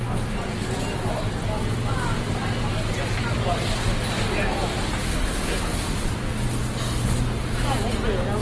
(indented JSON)
{
  "title": "Ln., Sec., Jiahou Rd., Houli Dist. - Small traditional markets",
  "date": "2017-01-22 09:57:00",
  "description": "Small traditional markets",
  "latitude": "24.31",
  "longitude": "120.72",
  "altitude": "236",
  "timezone": "GMT+1"
}